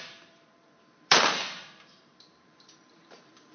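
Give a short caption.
Centerfire pistol shots echoing in an indoor range hall.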